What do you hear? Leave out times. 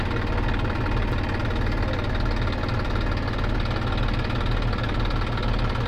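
Diesel engines of farm tractors and a tipper truck running steadily, a continuous engine sound with no break.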